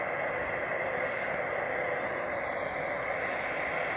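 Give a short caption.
Propane torch of an oxalic acid vaporizer burning with a steady, even hiss. It is heating a 4-gram dose of oxalic acid in the stainless burn chamber to vaporize it into a beehive.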